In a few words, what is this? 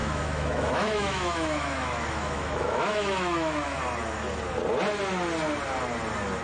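motorcycle engine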